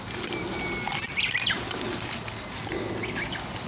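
Sharp clicks and scraping from a tool prodding at tree bark to coax a stag beetle out of its hiding place. The two loudest clicks come about half a second and a second and a quarter in.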